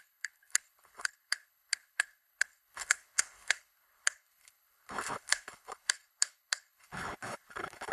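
Surgical mallet striking an impactor to seat the metal trochlear component of a patellofemoral knee replacement: a run of about seventeen sharp taps, two to three a second, with a short break around four and a half seconds in, stopping about six and a half seconds in.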